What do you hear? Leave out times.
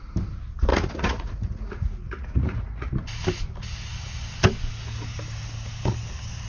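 Plastic buckets and lids knocked and handled while liquid paver sealer is poured into a bucket, with many short clicks and knocks and a steady low hum underneath.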